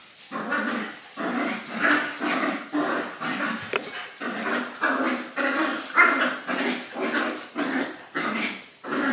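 Two young dogs play-fighting, one making short vocal bursts about twice a second.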